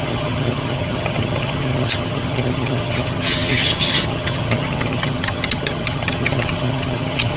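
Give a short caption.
A steady low mechanical hum.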